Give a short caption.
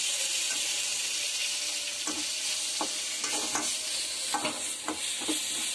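Chopped tomatoes, onions and coriander leaves frying in a metal pan, sizzling steadily as a metal ladle stirs them. The ladle scrapes and clicks against the pan now and then.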